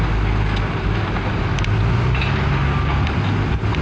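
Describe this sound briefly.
Diesel engines of John Deere backhoe loaders running under load while digging.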